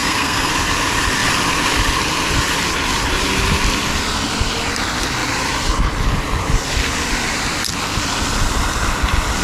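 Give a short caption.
Wind buffeting the microphone in irregular low gusts, over a steady rushing hiss.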